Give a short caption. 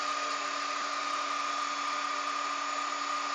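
Klaz electric stand mixer running with a steady whine, its beater whipping eggs and sugar into a thick, pale batter.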